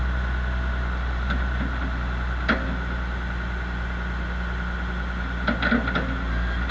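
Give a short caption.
Diesel machinery running steadily as a John Deere wheel loader tips soy meal into a Jay-Lor mixer wagon.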